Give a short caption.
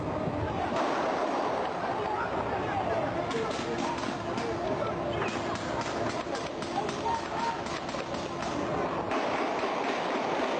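Gunfire and blasts from a military assault, heard as sharp cracks and bangs over a continuous background of voices and noise.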